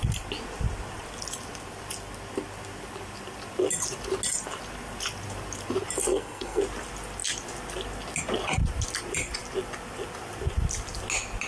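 Close-up chewing of a mouthful of noodles, with scattered light clicks of a fork against the bowl.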